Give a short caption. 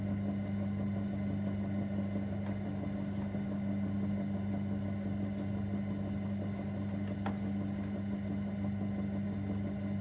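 Electric potter's wheel running at a steady speed: a constant low hum from its motor, with a few faint ticks.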